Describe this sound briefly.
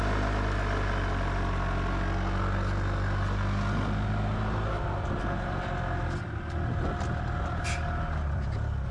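Golf cart driving through fresh snow: its motor runs with a steady low rumble.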